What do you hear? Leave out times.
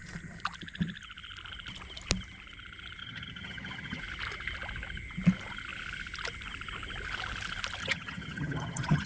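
Night chorus of frogs and insects: a steady pulsing call and a thin high continuous trill.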